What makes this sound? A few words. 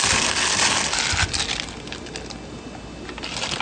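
plastic bag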